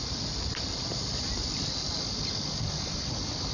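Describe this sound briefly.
Insects chirring steadily in a high, even drone.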